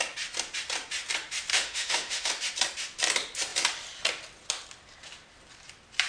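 Scissors snipping through a cardboard mailer in a quick run of short cuts that stops about four and a half seconds in. Another scrape of cardboard follows near the end.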